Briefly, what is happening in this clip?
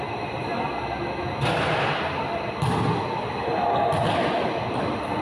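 Basketball bouncing and thudding on a hard court in a large echoing gym, with a few short high squeaks of shoes on the floor and players' voices calling out.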